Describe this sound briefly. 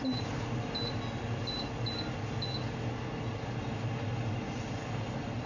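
Air fryer running with a steady fan hum.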